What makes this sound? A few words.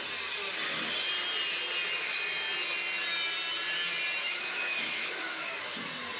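tile cutter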